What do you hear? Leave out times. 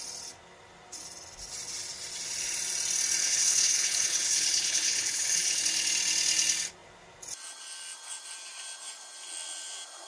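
Wood lathe running with a hand-held steel scraper rubbing against the outside of a spinning cherry bowl, a loud scraping noise over the motor's steady hum.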